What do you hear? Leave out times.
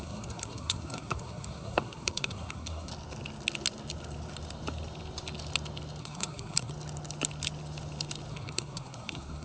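House finches pecking at and cracking seed in a plastic window feeder close to the microphone: an irregular run of sharp clicks and taps, a few of them louder, over a steady low hum.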